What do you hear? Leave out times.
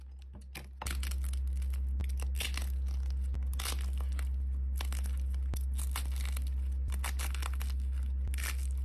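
Dried-crust 'iceberg' slime crackling and tearing as fingers press and pull it, a dense run of small crisp crackles.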